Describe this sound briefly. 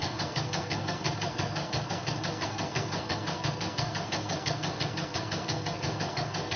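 CNY portable computerized embroidery machine stitching a design at speed, its needle bar going in a rapid, even rhythm over a steady motor hum. It runs smoothly with no hitch, its jammed presser foot repaired and reset.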